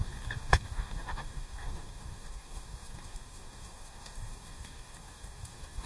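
Wind buffeting the microphone as a low, uneven rumble, with two sharp cracks: one about half a second in and a louder one near the end.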